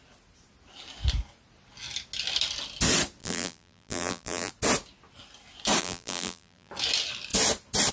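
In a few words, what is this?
airbrush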